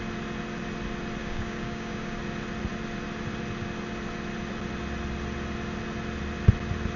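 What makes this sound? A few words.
mains hum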